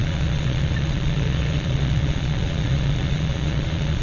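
Steady low drone of heavy diesel engines running: a Cat 6020B hydraulic mining shovel and a Cat 777E haul truck during loading.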